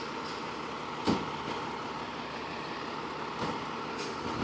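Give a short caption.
Seagrave fire engine pumper's diesel engine running steadily as it pulls up.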